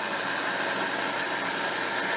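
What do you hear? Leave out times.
Subaru Impreza WRX STi's 6-speed manual transmission running, heard from underneath the car: a steady mechanical din with a high whine that drifts slightly up and down. This is the abnormal transmission noise, which was traced to a bearing in the extension (rear) case.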